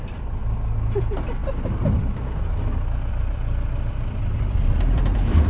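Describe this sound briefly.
Off-road jeep's engine running with a steady low rumble, the body rattling and knocking over a rough dirt track.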